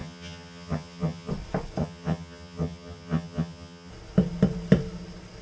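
Wooden spoon stirring meat browning in a metal stockpot: quick scrapes and knocks against the pot, about three a second, over a faint sizzle. Near the end come three louder knocks on the pot that ring briefly, and then the stirring stops.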